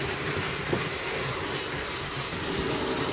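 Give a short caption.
HO-scale model trains running on the layout's track.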